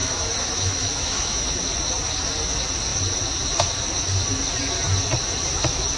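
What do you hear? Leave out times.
Steady high-pitched drone of forest insects, with a low rumble underneath.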